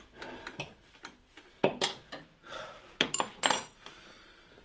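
Metal spanners clinking and knocking against engine parts while the auxiliary drive belt is worked off its tensioner and pulleys: a scatter of short clicks, the loudest about two seconds in and a ringing cluster a little after three seconds.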